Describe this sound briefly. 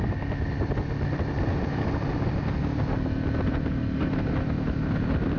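ATV engine running under way on a gravel road, mixed with dense wind and tyre noise.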